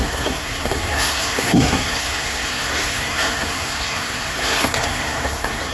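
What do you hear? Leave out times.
Mixed vegetables sizzling in a pan while a spatula stirs them.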